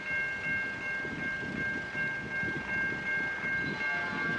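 Distant diesel freight locomotive's horn sounding a long, steady high-pitched chord, with more notes joining about four seconds in, over a low rumble.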